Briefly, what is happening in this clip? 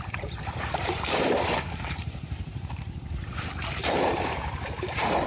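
Pond water splashing as a man wades and works a bamboo polo fish trap in the shallows.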